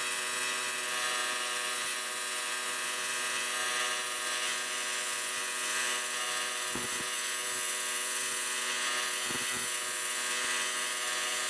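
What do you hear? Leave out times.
AC TIG welding arc on thick aluminum, a steady, continuous buzz with a hiss over it. A few faint ticks are heard now and then.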